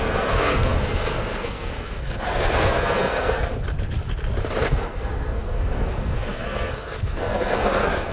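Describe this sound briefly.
A Hovland Buckshot snowskate sliding over packed snow.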